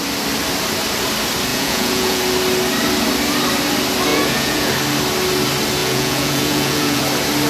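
Steady rushing background noise with a low droning hum of several steady tones; a deeper hum joins about halfway through.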